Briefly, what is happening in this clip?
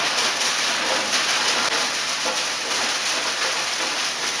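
Wood sawdust machine, a belt-driven crusher, grinding wood into sawdust.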